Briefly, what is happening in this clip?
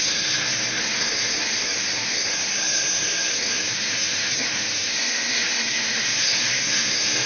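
Optical fibre cable extrusion line running: a loud, steady machine din dominated by a strong hiss, with several faint steady whining tones beneath it.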